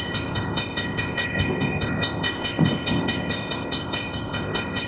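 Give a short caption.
Railroad crossing warning bell ringing in fast, evenly repeated strokes.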